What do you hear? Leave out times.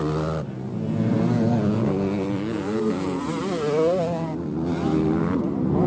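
Dirt bike engines revving hard on a dirt race track, their pitch swinging up and down with the throttle. Several bikes are heard at once.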